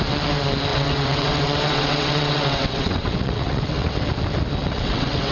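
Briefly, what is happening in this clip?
Hexacopter's electric motors and propellers running in flight: a pitched hum that comes and goes several times and wavers in pitch, over a constant rush of wind on the microphone.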